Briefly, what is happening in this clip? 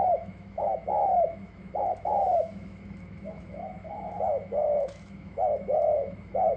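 Caged spotted doves cooing in a cooing match.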